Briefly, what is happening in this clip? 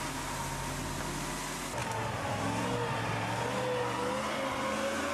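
ZIL six-wheel-drive army truck's engine working hard under load as the truck churns through deep snow and slush, over a steady rushing noise.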